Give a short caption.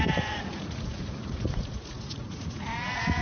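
Harri sheep bleating.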